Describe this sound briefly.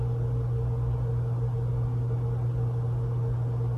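A steady low hum with a fainter, higher steady tone above it, unchanging throughout.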